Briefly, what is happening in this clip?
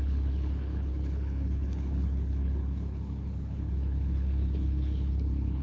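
A boat's motor running steadily, a low even hum.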